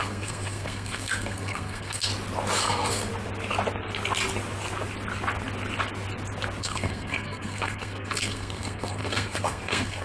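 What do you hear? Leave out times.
Close-miked eating of rice and mutton chana masala by hand: irregular chewing and crunching with many small mouth clicks, and fingers mixing the rice and curry on the plate.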